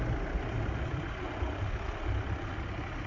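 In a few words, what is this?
tractor engine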